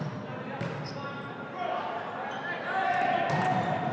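Men's volleyball rally in a gymnasium: the ball is struck sharply a couple of times, about a second in and again near the end, while players shout to each other.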